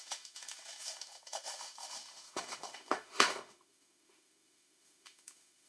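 A handful of plastic liquid lipstick tubes clattering and clicking against each other as they are handled and set down, with a sharper knock a little before three and a half seconds in. The clatter stops about three and a half seconds in, leaving a couple of faint clicks.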